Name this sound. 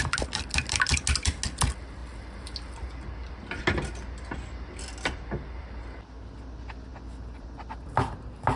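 knife chopping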